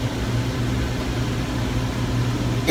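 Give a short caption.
A steady low hum fills the room.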